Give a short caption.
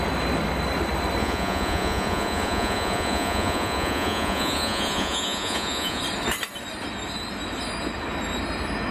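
Trains moving through a station.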